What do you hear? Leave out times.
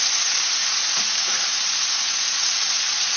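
Sliced mushrooms frying in oil in two pans, a steady sizzling hiss as they brown, with a couple of faint knocks.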